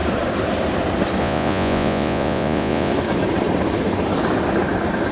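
Long BNSF freight train of covered hopper cars rolling past, a steady continuous rumble of wheels on rail.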